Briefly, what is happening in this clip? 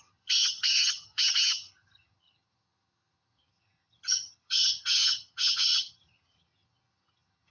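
Caged black francolins calling against each other.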